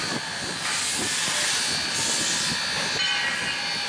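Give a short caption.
Steam locomotive, a 1907 Baldwin 2-6-0, working out of sight.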